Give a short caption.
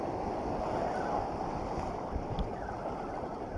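Ocean surf washing through the shallows, a steady rush of foaming water, with wind on the microphone.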